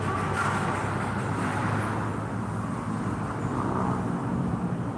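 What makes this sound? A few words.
engine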